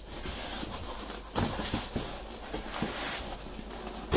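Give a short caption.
Packaging being handled: rustling and light scraping.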